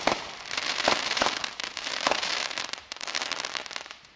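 Aerial fireworks bursting: several sharp bangs over a dense, fast crackle, which dies away near the end.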